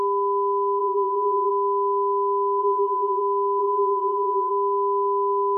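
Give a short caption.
Television test-card tone: a steady low pure tone with a fainter higher tone above it, held unchanged at one level.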